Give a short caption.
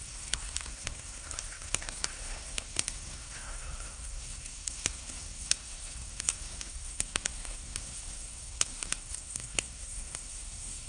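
Wood campfire burning, crackling with frequent irregular sharp pops over a steady hiss.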